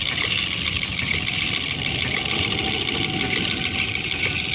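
Miniature Retrol hit-and-miss model gas engine running, its flywheels spinning, with a fast, even run of ticks from its firing and valve gear.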